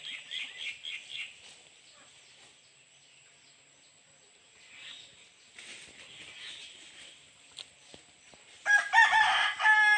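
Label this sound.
rooster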